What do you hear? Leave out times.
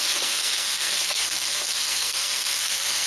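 Steady frying sizzle from a skillet of tomato sauce on the stove, with a few faint ticks of a spoon stirring meat stuffing in a foil pan.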